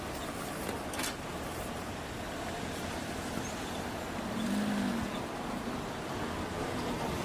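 Steady engine noise, with two sharp knocks about a second in and a hum that rises and falls about five seconds in.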